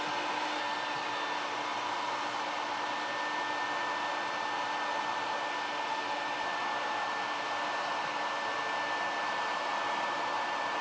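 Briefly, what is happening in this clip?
Small vacuum cleaner running steadily with a high whine, its corrugated hose sucking dust out of a bathroom exhaust fan's motor housing.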